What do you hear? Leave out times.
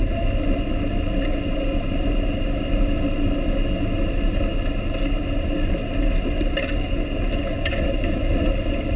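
ATV engine running steadily while riding a rough dirt trail, a continuous drone with rumble from the ride and a few faint ticks.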